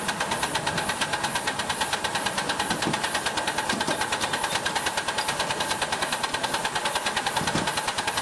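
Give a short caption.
Ride-on live steam locomotive running, its exhaust chuffing in a steady, even beat over a constant hiss of steam.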